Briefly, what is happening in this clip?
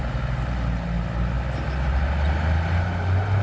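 Heavy construction machine's diesel engine running steadily.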